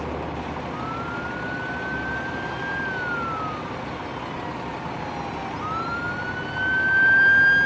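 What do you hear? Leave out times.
Cars and trucks passing, with engines and tyres rumbling, while an emergency vehicle's siren wails, rising and falling in pitch.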